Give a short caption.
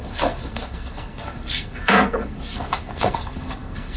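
Small objects, a shaving-foam can and a razor among them, being set down and moved about on a tabletop: a run of short knocks and clacks.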